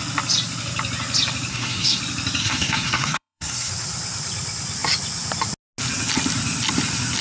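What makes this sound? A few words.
knife chopping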